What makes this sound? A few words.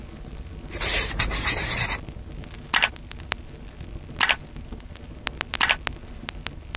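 sound effects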